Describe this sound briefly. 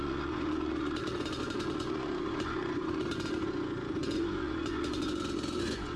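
Dirt bike engine running while riding, its revs rising and falling continually with the throttle, with frequent rattling knocks.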